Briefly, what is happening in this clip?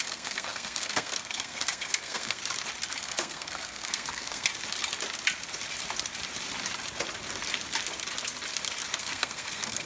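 Hail pelting a wooden deck and lawn.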